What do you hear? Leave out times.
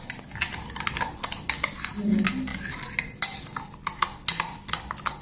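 A utensil beating egg, sugar and milk in a bowl.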